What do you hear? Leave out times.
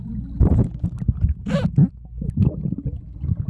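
Pool water heard underwater through a phone in a waterproof pouch: a steady low muffled rumble with a faint tone falling in pitch.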